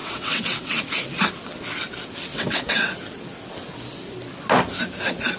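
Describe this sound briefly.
A heavy dao chopper cutting raw pork on a wooden chopping block: small scraping, sawing strokes through the meat.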